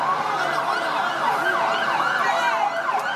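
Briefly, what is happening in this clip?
Police van siren.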